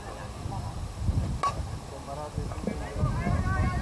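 Softball bat striking the ball about one and a half seconds in: one sharp crack with a brief ring. Players' voices call out near the end.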